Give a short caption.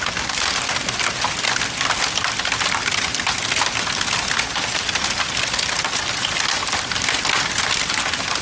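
Fire crackling steadily: a dense run of small pops and snaps over a soft hiss.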